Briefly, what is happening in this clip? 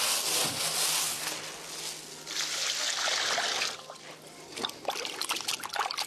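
Tap water pouring into a stainless steel bowl of cut swamp-eel pieces.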